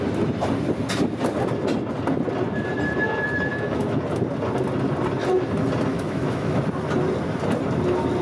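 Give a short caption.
A Volk's Electric Railway car running along its narrow-gauge track, heard from aboard.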